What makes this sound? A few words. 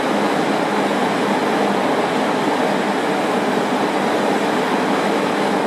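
electric train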